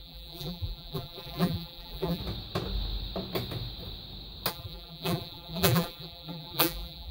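Hands handling the plastic diffuser sheet of an LED TV's backlight in its frame: a string of light clicks and taps over soft rustling, with a few sharper clicks in the second half.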